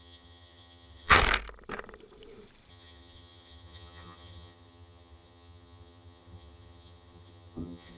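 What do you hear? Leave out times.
Underwater sound of a spearfishing dive.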